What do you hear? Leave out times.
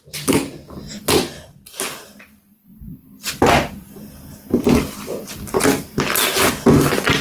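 Hands kneading, stretching and squeezing a thick, glossy slime, making irregular wet squelches and sharp clicks and pops of trapped air.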